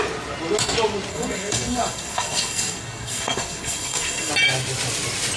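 A butcher's blade striking a wooden chopping block while cutting goat meat, in about seven sharp, irregular knocks.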